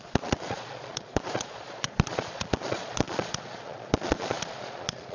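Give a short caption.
Professional fireworks display, with rising comets and shells fired and bursting in quick succession: a dense, unbroken string of bangs.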